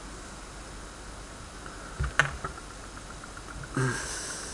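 Small handling noises over a steady background hiss: a sharp click about halfway through, then a short rustle near the end as fine nichrome and silver wire is handled between fingers. A faint rapid ticking runs under it from about two seconds in.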